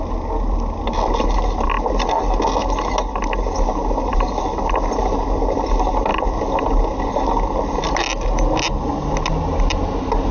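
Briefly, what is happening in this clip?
Bicycle rolling over sidewalk and street pavement: a steady rumble from the tyres with frequent rattles and clicks over bumps.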